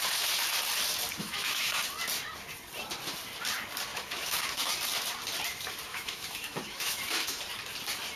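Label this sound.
wrapping paper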